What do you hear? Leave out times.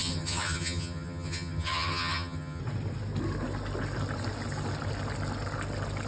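Beef rendang simmering in a wok, with knocks and clinks of cookware.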